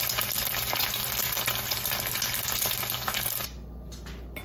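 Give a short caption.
An egg cracked into hot oil in a nonstick frying pan.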